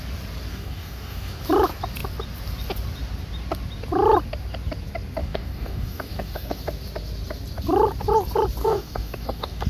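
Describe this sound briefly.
Rooster clucking in short single calls, a handful spread out.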